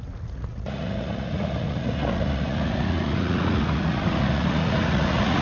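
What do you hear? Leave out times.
Toyota LandCruiser 100 Series 4WD engine working hard up a steep dirt climb.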